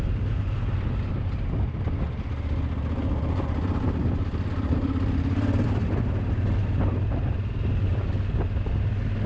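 Motorcycle engine running steadily while riding a gravel mountain track, a continuous low drone.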